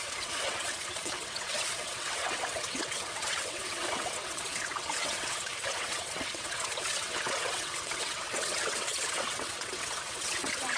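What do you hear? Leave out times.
Water pouring steadily from a spout in a mud bank into a woven bamboo basket trap, splashing into the water and onto the fish caught in it.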